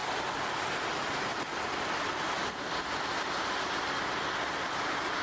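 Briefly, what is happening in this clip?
Road traffic noise: vehicles passing on a wet, slushy road, a loud steady rush that swells and eases.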